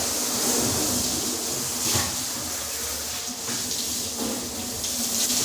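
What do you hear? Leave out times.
Water from a garden hose spraying onto a car's bodywork: a continuous hiss with splashing that swells and eases as the stream moves over the panels.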